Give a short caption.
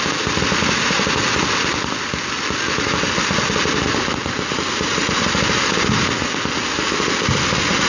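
A fireworks barrage going off in quick succession: a dense, continuous crackle with frequent sharp bangs.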